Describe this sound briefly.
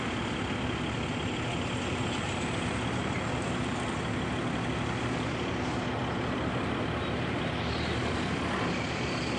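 Diesel engine of a TIL RT740B 40-ton rough-terrain crane running steadily.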